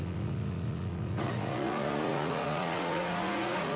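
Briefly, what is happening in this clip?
Chevrolet NASCAR stock car's V8 engine heard from inside the cockpit. It holds a steady note.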